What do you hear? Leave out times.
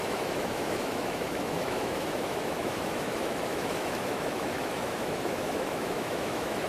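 River water rushing steadily over a stony riffle: an even, unbroken rush of flowing water.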